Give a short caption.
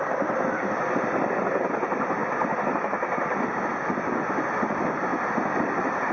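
JR Freight EF66 DC electric locomotive hauling a high-speed container freight train past at speed.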